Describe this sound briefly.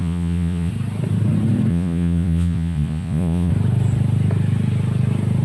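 An engine running steadily.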